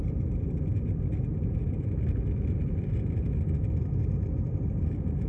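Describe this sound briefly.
Steady engine and air noise inside a jet airliner's cabin, loud and unchanging, heaviest in the low end.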